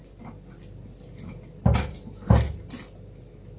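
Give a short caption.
Plastic water bottle being filled from a kitchen tap and handled at a metal sink: water from the tap with a series of short knocks and clunks of the bottle and its screw lid.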